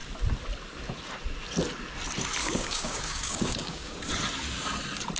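Water lapping and gurgling against the hull of a bass boat, with three sharp clicks from handling the rod and baitcasting reel, the loudest near the end.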